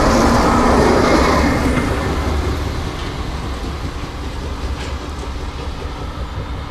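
Low-floor electric tram passing close by on grass track: a rolling rumble that is loudest about a second in, then fades as it moves away.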